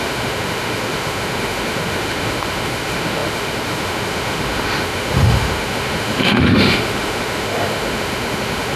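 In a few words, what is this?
microphone noise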